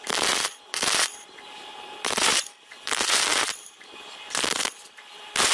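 MIG (wire-feed) welder arc crackling in short bursts as tack welds are laid on a steel suspension arm. There are about eight bursts, each under a second, with quiet gaps between them.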